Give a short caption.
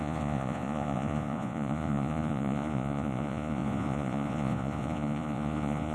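Rice combine harvester running steadily while cutting rice: a loud, even mechanical noise from its engine and the turning reel, cutter and threshing works, with a low hum underneath.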